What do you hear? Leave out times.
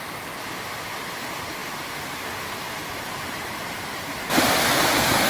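Small waterfall spilling down a rock face into a pool.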